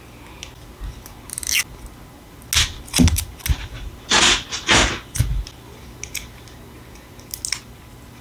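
A tight cap being worked on a lip liner pencil: a sharp click, then a loud snap about three seconds in, followed by several short scraping pulls and rubs. A few small clicks come near the end.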